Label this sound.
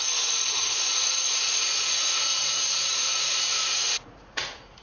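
angle grinder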